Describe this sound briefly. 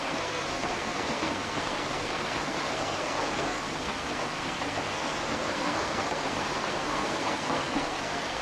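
A small river running: a steady, even rush of flowing water.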